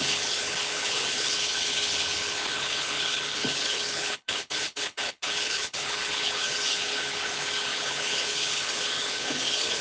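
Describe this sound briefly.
Electric pet clippers fitted with a vacuum hose, running with a steady hiss and a faint high whine while trimming a Persian cat's long fur.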